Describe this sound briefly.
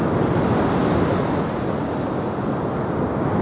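Black Sea surf breaking on the shore.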